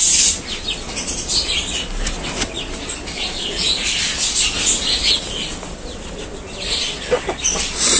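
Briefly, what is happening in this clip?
Domestic chickens, hens and a rooster, clucking quietly and off and on, mixed with short high chirps.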